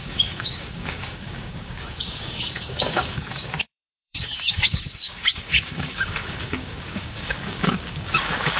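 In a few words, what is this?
monkey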